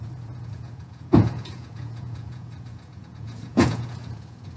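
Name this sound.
kitchen utensil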